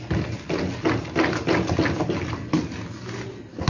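Spoon beating thick cake batter by hand in a plastic mixing bowl: a quick, even rhythm of soft knocks and slaps, about three strokes a second.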